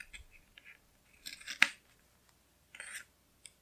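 Paper stickers and washi tape being handled on a planner page: light ticks and rustles, a sharp snip a little under two seconds in, and a short scraping rasp about three seconds in.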